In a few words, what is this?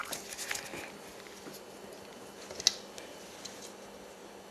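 spoon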